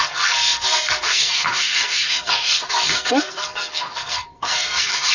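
A stiff dish brush scrubbing a large soapy, two-handled round metal pan in quick, rasping back-and-forth strokes, with a short pause a little after four seconds in. About three seconds in, one brief rising tone stands out above the scrubbing.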